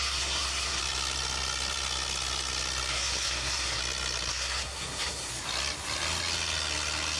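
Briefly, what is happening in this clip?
Belarus 510 tractor's four-cylinder diesel engine running under heavy load, pulling a heavily loaded trolley in high gear. It is a steady low engine note that sags a little and recovers.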